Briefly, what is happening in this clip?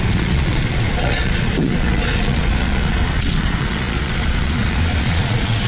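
Diesel engine of a small wheel loader running steadily close by.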